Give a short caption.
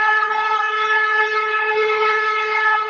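A male Quran reciter holding one long, high, steady note on a drawn-out vowel: the extended madd of tajweed recitation.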